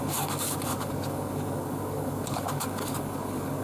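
Light handling of a countertop convection oven, door and interior: a brief rustle, then a quick run of small clicks about two seconds in, over a steady low hum.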